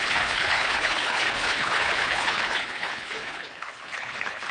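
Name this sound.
applause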